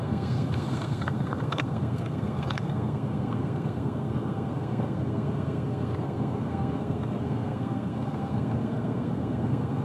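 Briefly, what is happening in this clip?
Truck driving along steadily.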